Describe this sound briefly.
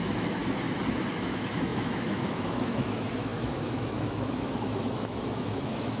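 Muddy flash-flood water rushing in a swollen river channel, a steady dense noise.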